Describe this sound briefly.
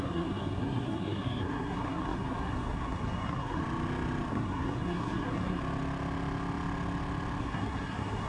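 Motorcycle engine running at low speed, heard from on board in a large pack of other motorcycles.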